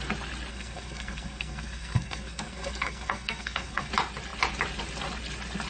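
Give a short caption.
A wooden spoon stirring and scraping a chopped mixture in a glass bowl, with many quick clicks and knocks against the glass.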